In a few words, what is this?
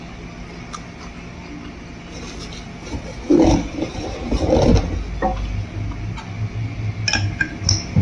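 chewing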